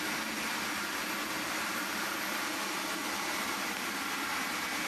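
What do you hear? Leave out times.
Airbus A330 freighter's jet engines at takeoff thrust as it rolls down a wet runway: a steady, loud rush.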